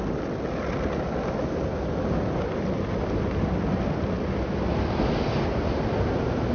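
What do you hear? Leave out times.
Longboard wheels rolling fast on asphalt, a steady rumble mixed with rushing wind from a downhill run at speed.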